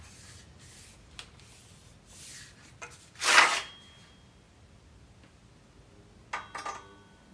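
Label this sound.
sword scabbard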